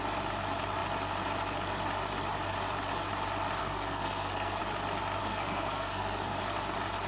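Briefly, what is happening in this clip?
A 20 W CO2 laser marking machine running steadily while it engraves wood, a constant hum and whir of its fans and drive.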